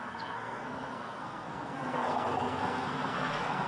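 A car driving past on the street, a steady rush of tyre and engine noise that grows louder about two seconds in.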